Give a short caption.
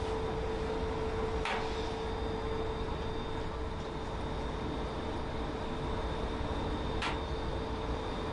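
Steady low kitchen roar with a constant hum, broken by about nine short sharp knocks and clinks of metal tongs against the frying pan and serving bowl.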